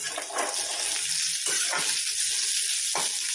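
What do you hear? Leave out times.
Besan (gram-flour) stuffing frying in hot mustard oil in a metal kadhai.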